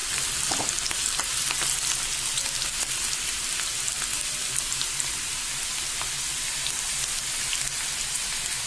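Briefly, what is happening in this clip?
Onion pakoda fritters deep-frying in hot oil in a kadai: a steady sizzling hiss with fine crackles.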